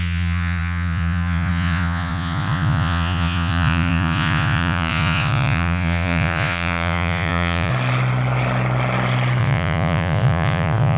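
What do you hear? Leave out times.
Hawker Hurricane Mk.I's Rolls-Royce Merlin III V12 engine running at high power with a steady deep drone as the fighter lifts off and climbs away.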